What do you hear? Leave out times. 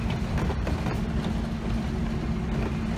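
Interior sound of a Scania OmniCity bus under way: a steady engine and drivetrain hum over low road rumble, with scattered knocks and rattles from bumps in the road.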